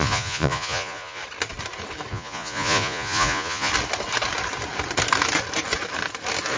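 Latex 260 modelling balloons rubbing and crackling against each other and against the hands as two of them are twisted together into a bubble: a run of short, irregular rasps and crackles.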